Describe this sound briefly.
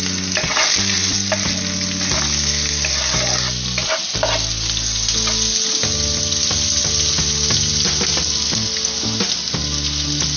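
Mustard oil sizzling in a kadai with a tempering of cumin seeds, green chillies, hing and bay leaves.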